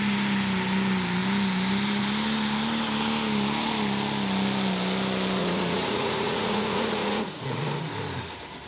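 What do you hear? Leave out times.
Turbocharged diesel engine of a John Deere 4560 pro stock pulling tractor run at full throttle under load while dragging the pulling sled.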